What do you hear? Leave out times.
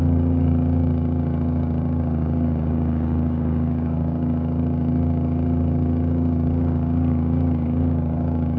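Heavy truck's diesel engine running steadily under way, heard from inside the cab.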